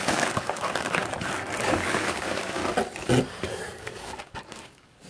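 Plastic packaging crinkling and cardboard rustling as a book is lifted out of a shipping box, a dense run of small crackles that dies away near the end.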